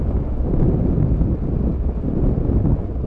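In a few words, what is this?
wind noise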